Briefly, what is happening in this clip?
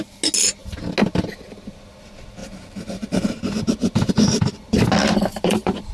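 Handling noise of a steel rod and steel ruler on a beech board.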